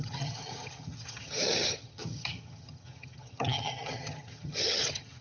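A person sniffling close to a microphone, twice, about one and a half and four and a half seconds in, with a sharp click between the sniffs. A low steady hum runs underneath.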